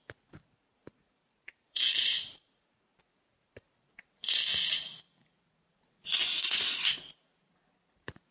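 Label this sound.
e-cigarette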